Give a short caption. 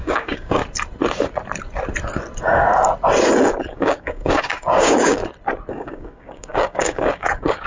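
Close-miked eating sounds: wet chewing and slurping of thick noodles in a spicy sauce, with many quick smacking clicks from the mouth.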